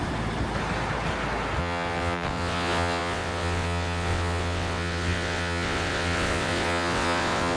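Sea waves breaking and washing up a sandy shore in a steady wash that swells a little about two and a half seconds in.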